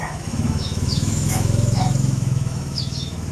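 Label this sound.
animal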